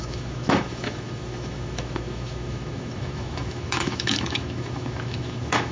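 Sharp clicks and light knocks of small plastic RC-car chassis parts and wiring being handled and fitted together: one loud click about half a second in, a quick cluster of smaller clicks around four seconds, and another click near the end.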